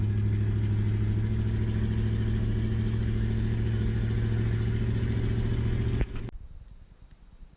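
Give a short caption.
Car engine and road noise heard inside the cabin while driving.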